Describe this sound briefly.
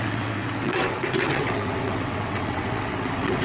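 Hyundai crawler excavator's diesel engine running steadily, its note shifting slightly as the boom and bucket work.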